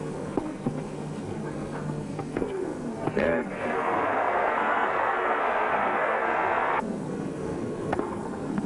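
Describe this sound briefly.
Tennis ball struck by rackets in rallies.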